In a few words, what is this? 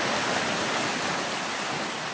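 water splashing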